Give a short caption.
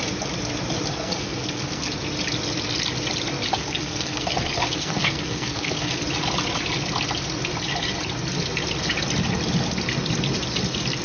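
Kitchen faucet running steadily into a stainless steel sink, the stream splashing over a fish being rinsed and rubbed by hand.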